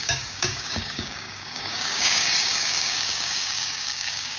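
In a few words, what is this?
frying pan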